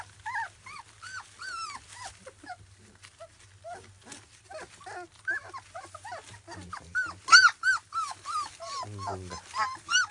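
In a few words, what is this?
puppies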